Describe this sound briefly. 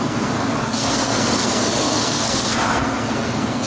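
Hot water extraction carpet cleaning wand drawn across carpet: a steady suction hiss and drone through the vacuum hose.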